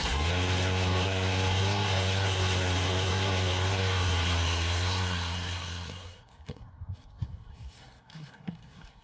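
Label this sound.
ice auger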